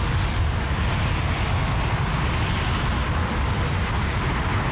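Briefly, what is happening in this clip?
Jet airliner engines: a steady rumble with a faint high whine.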